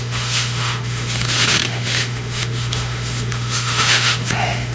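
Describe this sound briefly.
Soft fabric cover being pulled and worked onto a spotting scope by hand: repeated rustling and rubbing of the cloth over the scope body, with a few sharp clicks and knocks.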